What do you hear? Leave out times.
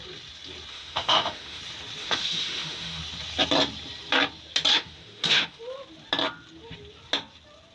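Metal spatula scraping and knocking against a wok as chicken and peppers are stirred, irregular clatters over the sizzle of the food frying.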